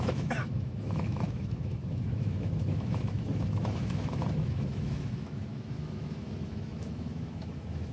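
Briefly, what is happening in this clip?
Low rumble of a moving car heard from inside the cabin: engine and tyres on a wet road.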